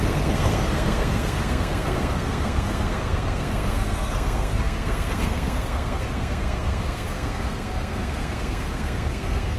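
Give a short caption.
City street traffic on a wet road: bus and car engines running under a steady wash of tyre and road noise.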